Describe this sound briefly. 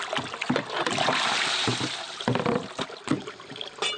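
Water running and splashing, with frequent small knocks and clatter throughout.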